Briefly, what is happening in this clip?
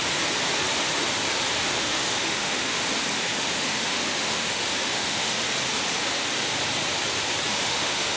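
Rain falling steadily: an even, unbroken rushing.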